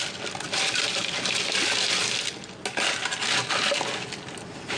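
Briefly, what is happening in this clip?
Ice cubes and duck eggs clinking and rattling against each other and the side of a metal pot, with water sloshing, as they are stirred in an ice-water bath with a metal spoon. The clatter comes in spells with short pauses.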